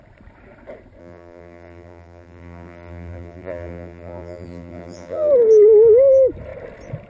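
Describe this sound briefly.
Muffled underwater noise through a camera housing.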